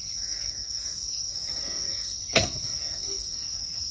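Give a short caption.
Crickets chirring steadily in grassland, a continuous high-pitched hum on two pitches.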